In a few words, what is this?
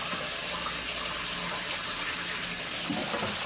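water tap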